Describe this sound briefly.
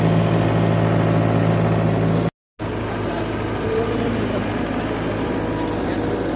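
Diesel engines working under load: a farm tractor hauling a trolley of dug earth and a tracked SDLG excavator digging.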